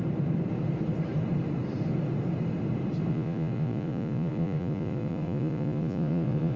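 Steady cabin noise of a Boeing 747 in flight, the jet engines and rushing air heard from a window seat on the approach. A faint steady tone joins about halfway through.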